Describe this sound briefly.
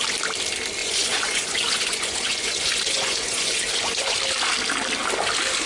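Water trickling and splashing.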